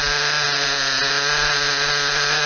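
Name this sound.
nitro engine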